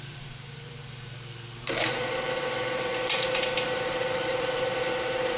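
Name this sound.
drill press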